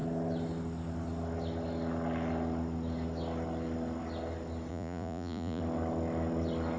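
Small single-engine, high-wing propeller plane flying overhead, its engine and propeller giving a steady drone. Faint short high chirps repeat above it about once or twice a second.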